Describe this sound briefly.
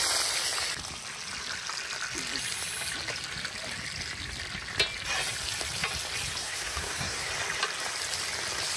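Fish steaks sizzling in hot mustard oil on a large flat tawa as they are turned over with a metal spatula, with a steady hiss of frying.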